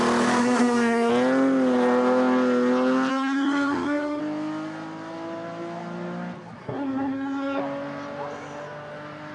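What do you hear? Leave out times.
3-litre BMW E30 hillclimb race car at full throttle, its engine note rising through the revs with several quick upshifts, each a brief break before the note climbs again.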